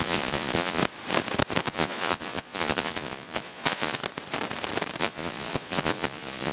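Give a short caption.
Dense, irregular crackling and popping noise.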